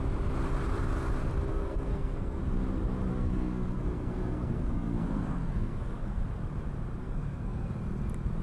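Honda Vario 125 scooter's single-cylinder engine running at road speed under heavy wind rush on the helmet microphone. Its pitch falls over a few seconds around the middle, then holds steady and lower.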